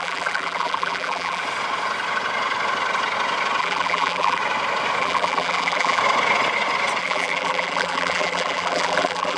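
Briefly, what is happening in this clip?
Diesel engine of a PKP ST43 (Romanian-built Electroputere) freight locomotive running under load, a steady drone that grows steadily louder as the train approaches.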